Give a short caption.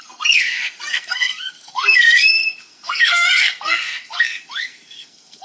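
A baby laughing and squealing: a string of short, high-pitched squeals that swoop up and down in pitch, with brief pauses between them.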